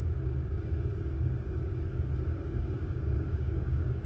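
Steady low rumble of flight-deck noise in an Airbus A380 cockpit on final approach, the airflow and engine noise of the airliner in flight.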